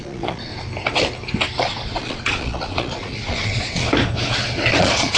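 Irregular rustling and light clicks of packaging and cards being handled and unwrapped, over a faint steady low hum.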